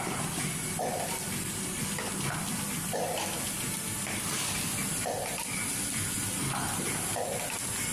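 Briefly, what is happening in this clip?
Play-Doh cup filling, sealing and capping machine running.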